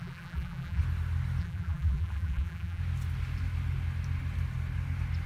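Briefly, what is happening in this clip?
New Holland TT55 tractor's diesel engine running steadily while mowing alfalfa, a constant low drone, with a steady hiss above it.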